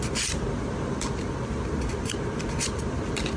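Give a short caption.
Trading cards being slid one by one off a small hand-held stack.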